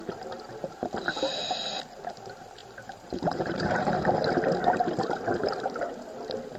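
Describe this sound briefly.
Scuba diver breathing through a regulator underwater.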